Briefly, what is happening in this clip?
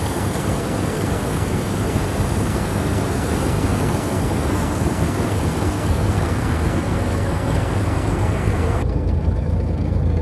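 Old Allis-Chalmers combine harvester running steadily while harvesting: the engine's low hum under a dense rushing noise from the working machine.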